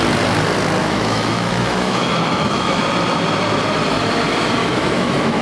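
Several racing go-kart engines running hard together, a loud, steady drone as the karts circuit a dirt oval.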